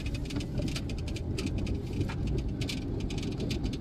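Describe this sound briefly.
Car cabin noise while driving on a rough road.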